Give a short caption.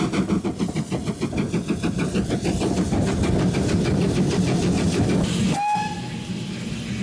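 Steam locomotive working hard, its exhaust beats coming in a rapid, regular pulse heard from the footplate.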